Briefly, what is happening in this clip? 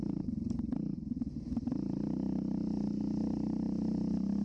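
Motorcycle engine running under way, its note shifting up and down.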